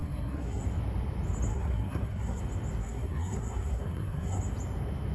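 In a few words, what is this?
insects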